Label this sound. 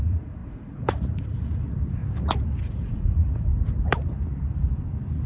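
bullwhip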